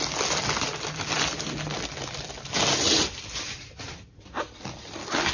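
Plastic packaging crinkling and rustling as kit items are handled, with a louder rustle about two and a half seconds in.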